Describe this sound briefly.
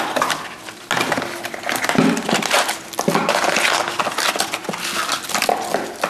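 Cardboard packaging and paper being handled: irregular rustling and crinkling, with a few light knocks as cardboard pieces are set down.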